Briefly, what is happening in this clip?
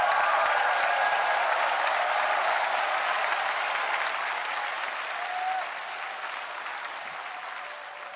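Studio audience applauding, with a few voices calling out.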